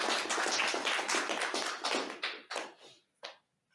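Audience applauding, a dense patter of hand claps that thins out about three seconds in to a last few scattered claps.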